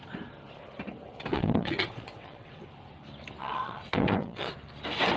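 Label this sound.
knock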